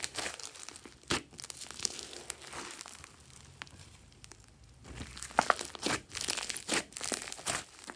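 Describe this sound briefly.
Hands squishing, folding and stretching a large mass of mixed slime.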